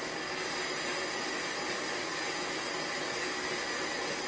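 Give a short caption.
A steady machine hiss with a faint hum, unchanging throughout.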